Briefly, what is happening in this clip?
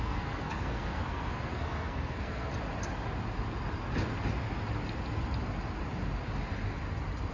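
Steady hum of city road traffic, with no single vehicle standing out.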